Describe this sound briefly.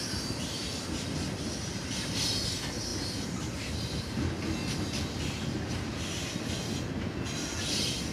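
A BNSF double-stack intermodal freight train rolls past with a steady rumble and clatter, and its wheels squeal in short high bursts several times.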